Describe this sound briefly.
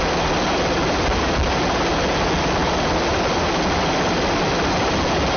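Steady aircraft noise, as heard aboard the aircraft filming from above.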